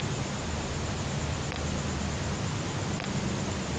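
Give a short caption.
Beads and thread being handled in beadwork.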